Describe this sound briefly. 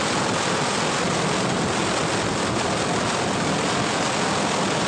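Massed firecracker barrage of a Kerala temple-festival vedikkettu: countless explosions merge into one loud, continuous crackling din.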